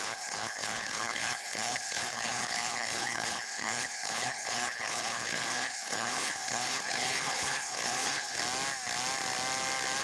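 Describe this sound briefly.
Two-stroke chainsaw running at low speed.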